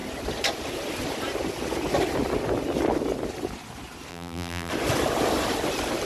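Wind buffeting the microphone over a steady outdoor rumble, with faint voices in the background.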